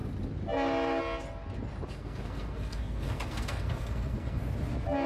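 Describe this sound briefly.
Freight train rolling past with a steady low rumble of wheels on the rails.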